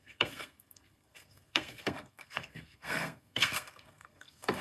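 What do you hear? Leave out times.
Metal fork clicking against a plastic container and squishing through raw chicken strips coated in wet egg batter, in short irregular strokes.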